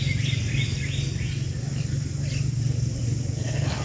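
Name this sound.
bird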